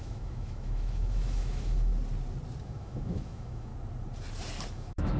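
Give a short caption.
Low, steady rumble of a VW Tiguan moving slowly, heard from inside the cabin, with a few faint light clicks.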